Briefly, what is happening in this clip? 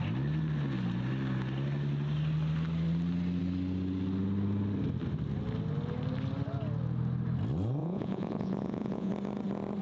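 BMW E34 5 Series sedan's engine revving hard and accelerating through the gears, its pitch climbing and falling back at each shift.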